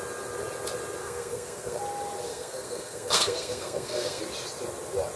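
Plastic Gundam model kit parts clicking together as they are pressed into place: a soft click about a second in, a sharp snap about three and a half seconds in that is the loudest sound, and another click near the end.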